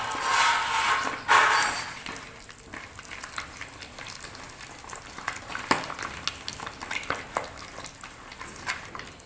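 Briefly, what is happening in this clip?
A hand kneading soft butter and oil in a plastic bowl: quiet squishing and squelching.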